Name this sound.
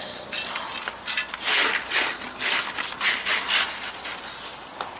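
banana chips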